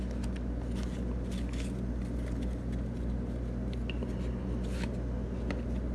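Paper baseball cards being flipped through and slid against each other by hand, making faint scattered clicks and rustles over a steady low hum.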